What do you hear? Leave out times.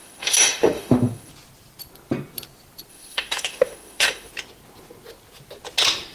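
Irregular metal clinks and clanks of hand tools and mounting bolts as an engine is bolted into a motorcycle frame.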